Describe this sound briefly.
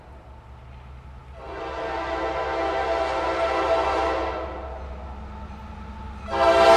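Norfolk Southern diesel freight locomotive's multi-chime air horn.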